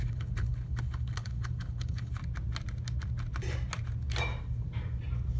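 Quick run of light clicks and taps, several a second, as a paintbrush works the red pan of a plastic watercolor palette, then a few scattered louder taps and a brief scrape.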